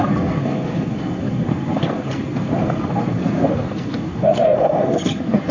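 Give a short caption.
Train of narrow-gauge open rail wagons moving past with a continuous clatter and scattered metallic clanks, dragging rails pulled up from the sleepers.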